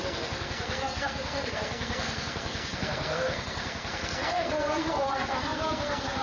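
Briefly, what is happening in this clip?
A small engine running steadily.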